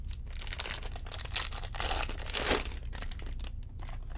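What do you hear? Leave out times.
Foil wrapper of a Topps Series 2 jumbo baseball-card pack torn open and crinkled.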